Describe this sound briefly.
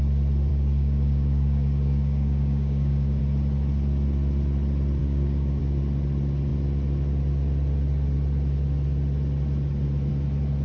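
Turboprop airliner cabin drone in flight.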